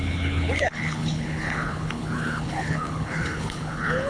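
Birds calling in short chirps over a steady low hum, with a couple of sharp clicks; the background changes abruptly about a second in.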